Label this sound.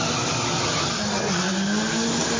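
race car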